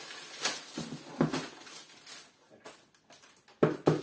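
Rustling packaging as a plastic hard case is unwrapped and handled, with a few sharp knocks. Then small clicks, and a cluster of loud knocks near the end.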